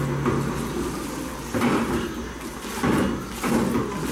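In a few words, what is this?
stirring spoon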